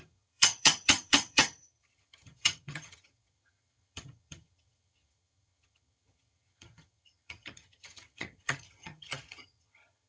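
Hammer blows on a chisel, chipping old ceramic wall tiles off: a quick run of about five sharp strikes about half a second in, then scattered single knocks.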